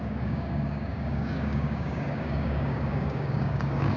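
A steady, low engine drone with a faint higher tone joining about one and a half seconds in.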